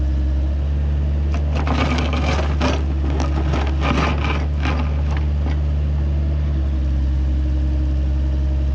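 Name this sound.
excavator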